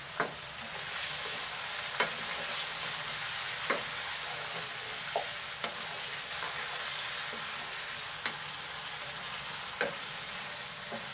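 Mutton frying in oil with ground spices and salt in a nonstick karahi, with a steady sizzle. A wooden spatula stirs the meat, and it knocks and scrapes against the pan every second or two.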